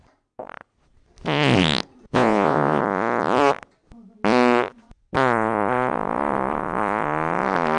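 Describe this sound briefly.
A string of fart sounds.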